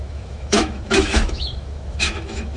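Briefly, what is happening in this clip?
Metal stovepipe sections knocking and scraping as they are slotted together and pushed onto a wood stove's flue collar.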